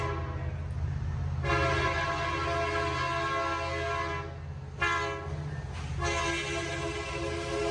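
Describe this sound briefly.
Freight train's lead diesel locomotive sounding its multi-tone air horn in the grade-crossing pattern of long, long, short, long, over the steady low rumble of the approaching diesels.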